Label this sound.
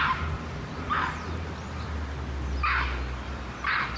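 monkey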